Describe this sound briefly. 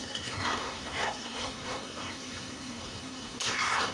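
Onion pakodas deep-frying in a kadhai of hot oil with a faint sizzle. A slotted spatula stirs and scrapes through them in a dozen or so short, irregular strokes against the pan.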